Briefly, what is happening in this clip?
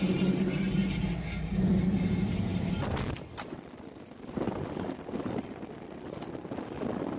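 Work truck's engine heard from inside its cab while racing, surging up and easing off several times over steady road noise.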